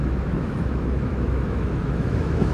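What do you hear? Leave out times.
Steady low rumble of a vehicle engine running.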